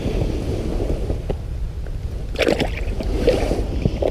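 A smallmouth bass let go back down an ice-fishing hole: a splash of water about two and a half seconds in, followed by a couple of smaller sloshes.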